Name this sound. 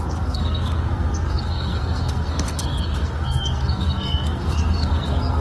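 bird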